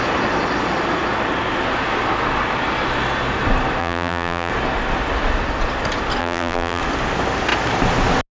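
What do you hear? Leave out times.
Steady rumble and hiss of an LIRR M-3 electric train approaching a grade crossing from a distance.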